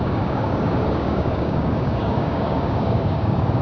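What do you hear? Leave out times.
Steady rushing outdoor background noise with no distinct events.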